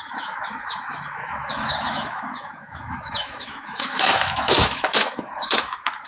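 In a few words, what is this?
bird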